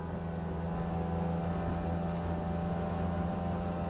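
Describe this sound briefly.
P1 Panther SuperStock race boat running flat out on its 300-horsepower outboard: wind and water rushing.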